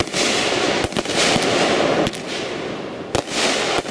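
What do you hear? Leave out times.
A World Class Fireworks "Pigskin" 500-gram cake firing.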